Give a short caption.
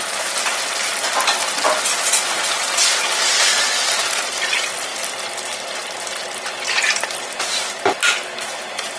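A wooden utensil stirring shredded dried daikon and carrot in water in a frying pan, with scattered light taps and scrapes against the pan over a faint sizzle.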